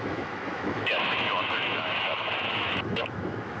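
Air traffic control radio: a pilot's short read-back comes through a burst of radio static hiss, which cuts in about a second in and cuts off sharply about a second later. Underneath runs the steady rushing noise of an airliner's jet engines.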